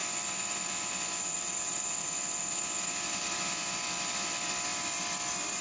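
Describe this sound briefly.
Refrigeration skid with two scroll compressors running: a steady, loud machine hum with several constant tones and a high-pitched whine over it.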